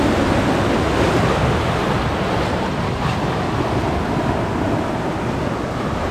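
Rough surf washing in over and around the rocks of a stony shore, a steady rushing sound.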